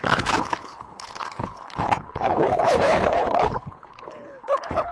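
Seawater splashing and rushing over the camera's microphone as it is plunged into the sea in a fall from a towed banana boat, with gurgling. The loudest, longest rush of water comes about two and a half seconds in.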